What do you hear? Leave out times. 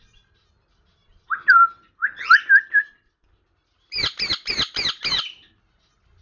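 Indian ringneck parakeet calling.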